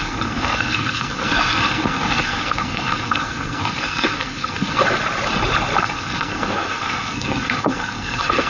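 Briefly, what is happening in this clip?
Kayak paddle strokes in choppy sea water.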